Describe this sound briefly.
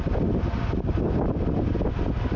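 Honda XRM 125 Fi's single-cylinder four-stroke engine running steadily as the motorcycle rolls downhill, with wind buffeting the microphone.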